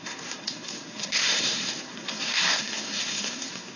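Pink tissue paper wrapping crinkling and tearing as a small package is unwrapped by hand, with sharper rustles about one and a half seconds in and again about a second later.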